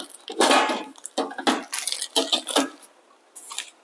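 Handling sounds as the espresso machine's stainless steel drip tray and its cover are put back in place: a handful of short clatters and scrapes of metal and loose parts being set down.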